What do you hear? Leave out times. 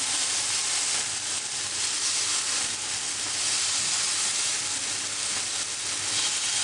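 Marinated chicken pieces sizzling hard on a hot, lightly oiled grill pan over a high flame. The hiss swells and eases in waves as more pieces are laid into the pan.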